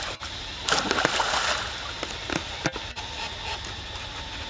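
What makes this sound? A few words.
water splash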